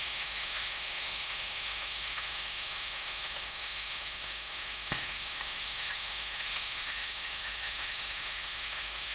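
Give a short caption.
Masala-marinated chicken drumsticks sizzling steadily as they shallow-fry in oil in a non-stick wok, with a few faint clicks scattered through.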